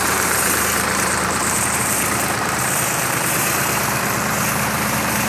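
Sonalika tractor's diesel engine running steadily, driving a tractor-mounted Usha 30B sprayer pump, with a steady hiss from the spray jet over the engine.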